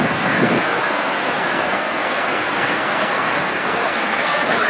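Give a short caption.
Steady wash of ocean surf breaking on a sandy beach.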